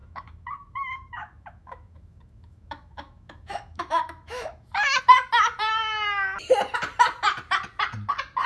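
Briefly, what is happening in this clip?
A young boy laughing in fits of giggles.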